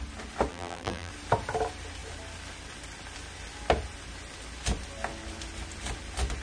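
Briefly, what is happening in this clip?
Food frying in a pan with a steady sizzle, while a utensil stirs and knocks against the pan.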